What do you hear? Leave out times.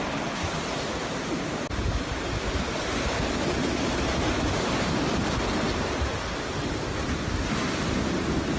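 Ocean surf breaking and washing up the sand in a continuous rush, with wind buffeting the microphone in gusty low rumbles.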